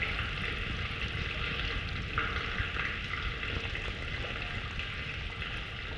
Houtrustweg, Den Haag - hydrophone rec inside a drain
Mic/Recorder: Aquarian H2A / Fostex FR-2LE
The Hague, The Netherlands, 1 May 2009